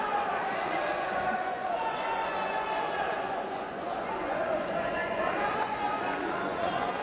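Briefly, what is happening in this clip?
Overlapping voices of spectators and coaches talking and shouting in a large gymnasium hall around a jiu-jitsu match.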